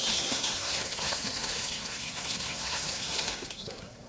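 Water running from a tap in a steady stream, easing off near the end.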